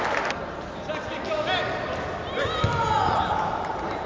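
Arena audience applauding, with the clapping breaking off about half a second in. After that, scattered voices call out across the large hall.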